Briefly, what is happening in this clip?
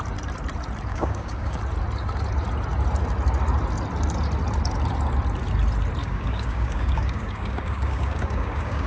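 Water pouring and trickling steadily from a hose outlet into a fish pond.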